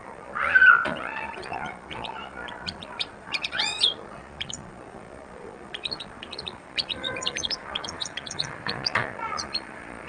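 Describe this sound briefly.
Caged Algerian goldfinch (European goldfinch) singing.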